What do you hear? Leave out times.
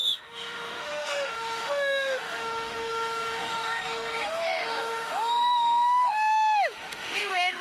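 Many car horns honking at once in celebration, long held blasts overlapping.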